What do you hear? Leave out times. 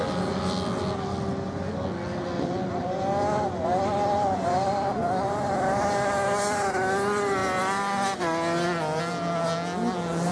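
Several motocross bikes racing on a sand track, their engines overlapping and revving up and down.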